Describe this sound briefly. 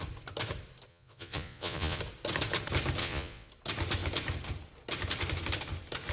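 Manual typewriter being typed on.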